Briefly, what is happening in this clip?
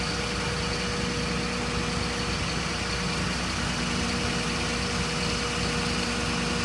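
Fire truck turntable ladder in operation: the truck's engine runs steadily with a constant hum while the ladder is moved.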